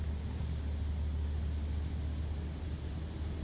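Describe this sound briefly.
Bus engine and road noise heard from inside the cabin while driving through a road tunnel.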